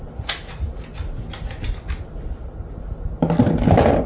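Handling noises: scattered light clicks and rustles, then a louder burst of rustling and knocking about three and a half seconds in, lasting under a second.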